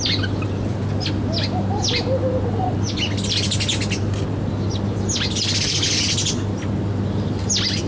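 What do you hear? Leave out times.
House sparrows chirping in many short high notes, with bursts of wing flapping now and then as birds flutter to and from a feeding dish.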